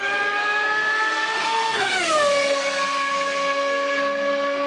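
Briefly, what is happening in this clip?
Racing car engine at high revs.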